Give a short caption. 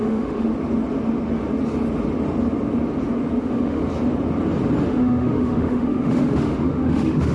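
Metro train heard from inside the car as it pulls out of a station.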